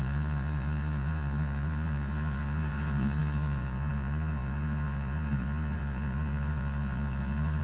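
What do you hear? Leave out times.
Heavy diesel engine running steadily with a low, even drone.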